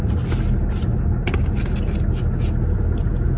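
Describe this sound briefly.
Steady low rumble of a car heard from inside its cabin, with scattered short crisp clicks of someone biting and chewing fried lumpia.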